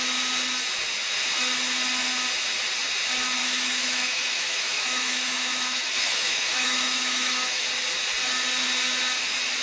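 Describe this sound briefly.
T8 Mini CNC engraving copper-clad PCB with a 0.1 mm, 20-degree engraving bit: the spindle runs steadily with a high whine.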